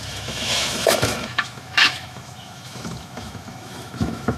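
Engine oil running out of the opened oil filter housing and splashing down as the spin-on filter is unscrewed by hand. A hiss of pouring oil in the first second, then two sharp knocks from the filter being handled, and a few softer knocks near the end.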